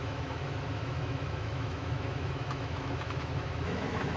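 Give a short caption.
Tteokguk (Korean rice cake soup) boiling hard in a pot, a steady rumbling bubbling.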